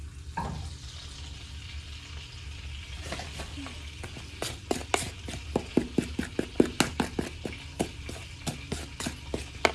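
Butter sizzling as it melts in a frying pan on a gas burner. From about a third of the way in, a utensil stirring dry pancake mix knocks quickly and repeatedly against the mixing bowl, about three or four knocks a second, louder than the sizzle.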